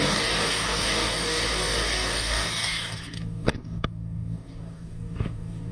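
Power ratchet running for about three seconds as it backs out a 10 mm grill bolt, then stopping. Two sharp clicks follow about a second later.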